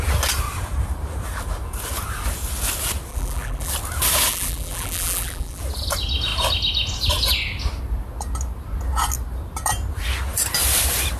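Hands handling camping cookware: clinks and knocks of a nested steel pot and mug, and rustling of a stuff sack and a plastic bag. Over this a songbird sings the same short phrase twice, a quick high trill ending in a falling note.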